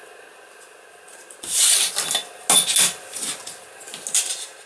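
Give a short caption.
Paper being hand-torn along a steel deckle-edge ruler in several short rips. There are sharp clinks of the metal ruler being set down and picked up, and paper rustling as sheets are handled.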